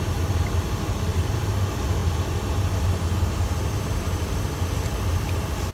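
Steady low hum under an even hiss, with no distinct events: continuous background machine or room noise.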